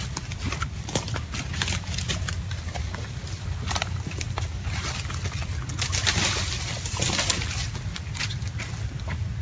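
Footsteps crunching through dry leaves and brush, with scattered crackles of leaves and twigs, a stretch of heavier rustling about six seconds in, and a steady low rumble underneath.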